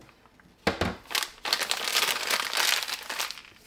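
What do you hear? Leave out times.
Dishes being washed by hand in a kitchen sink: plates, glasses and utensils clinking and knocking against each other and the sink.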